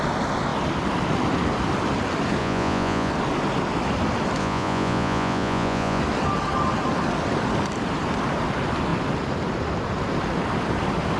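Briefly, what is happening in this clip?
River water pouring over a low dam, a loud steady rush of whitewater close by.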